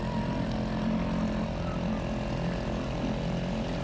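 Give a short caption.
Bumper boat's motor running at a steady speed, a continuous hum with no change in pitch.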